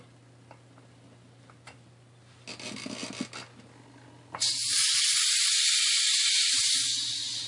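Compressed oxygen hissing loudly out between a loosened regulator and a portable O2 tank, starting a little past halfway and fading near the end. This is the sound of a leak: the regulator is not tight on the tank. It is preceded by a brief rubbing sound.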